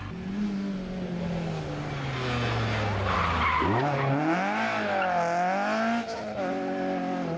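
Citroën C2 rally car's engine: revs fall as it comes off the throttle into a corner, with a burst of tyre noise as it turns in. Then the revs rise and waver as it accelerates out, drop sharply at a gear change near the end and climb again.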